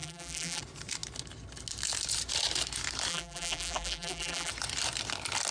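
Waxed-paper wrapper of a 1987 Topps baseball card pack crinkling and tearing as it is pulled open by hand: light crackles at first, then dense crackling from about one and a half seconds in.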